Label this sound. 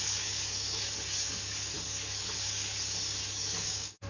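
frying oil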